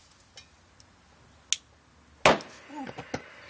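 A faint click, then about a second later a single loud pop as hydrogen gas at the stove burner ignites with a flashback.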